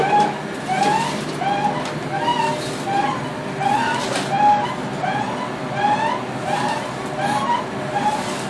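Four-outlet charcoal extrusion press running, pushing out charcoal rods. A steady motor hum runs under a short, rising squeak that repeats about twice a second with each turn of the machine.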